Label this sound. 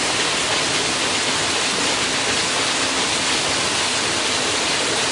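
waterfall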